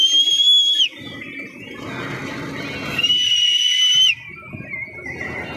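A whistle blown in two long, shrill blasts. Each slides up slightly in pitch and is then held. The first stops about half a second in, and the second sounds from about two and a half to four seconds in, over a low hum of fairground noise.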